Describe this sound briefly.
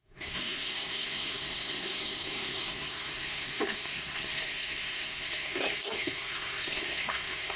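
A stream of water pouring into standing water, a steady splashing hiss with a few louder plops.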